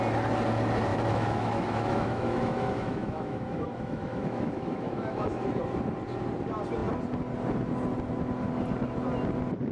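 Small boat's outboard motor running steadily, with rushing water and wind on the microphone. It gets noticeably quieter about two and a half seconds in.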